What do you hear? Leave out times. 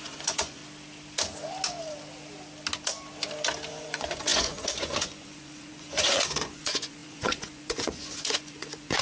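Panasonic NV-F65 VHS recorder's mechanism and cassettes clicking and clacking.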